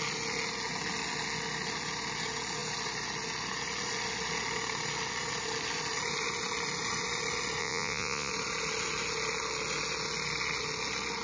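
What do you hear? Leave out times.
Pressure washer's engine running steadily under load while a spinning surface cleaner blasts pressurized water onto paver stones, a continuous hiss of spray over the engine's steady drone.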